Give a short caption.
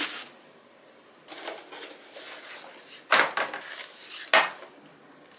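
Cardboard boxes and their paper and wrapping being handled: rustling and scraping in bursts.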